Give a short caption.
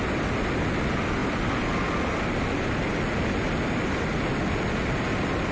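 Power router running at full speed, its bit cutting a round hole in an aluminium panel: a loud, steady, dense whirring noise.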